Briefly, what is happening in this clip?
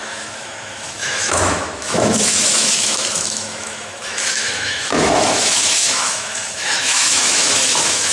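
Wet clay and paint slapped and smeared onto a head and body.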